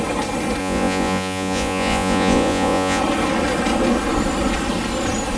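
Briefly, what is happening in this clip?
Narrow-gauge steam train rolling slowly past, its coach and wagons rumbling with faint irregular clicks from the wheels on the track.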